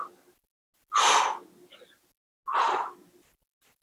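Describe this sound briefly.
A person breathing hard through dumbbell deadlift reps.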